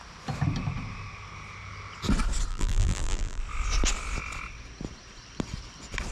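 Frogs calling in long, steady, trilling tones, two calls each lasting a second or two. Loud low thumps and rumble from the camera being handled come in the middle, with scattered clicks.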